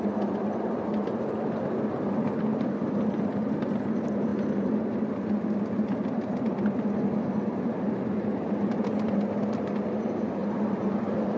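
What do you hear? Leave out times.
Miniature Hunslet steam locomotive running with a wagon of rails, giving a steady rumble of small wheels on the track under the engine's steam.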